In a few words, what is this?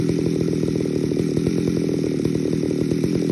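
chainsaw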